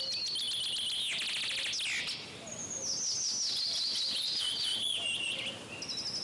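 A songbird singing loudly, in rapid high trills and sliding, mostly falling whistled notes. The same phrase starts over near the end.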